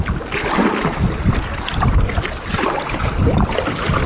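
Wind buffeting an action camera's microphone while a kayak paddle dips in and out of choppy sea water with irregular splashes.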